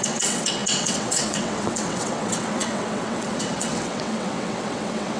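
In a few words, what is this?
Allen wrench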